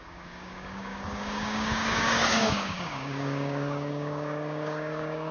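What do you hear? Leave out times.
Chipped Mk4 VW Golf GTI with a 1.8-litre turbocharged four-cylinder and 3-inch downpipe, 2.5-inch cat-back exhaust driving past at speed.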